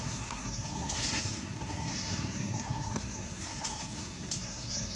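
Outdoor forest ambience: a low steady rumble of wind on the microphone, a few sharp clicks like dry leaves crackling, and bird chirps, with short rising high chirps near the end.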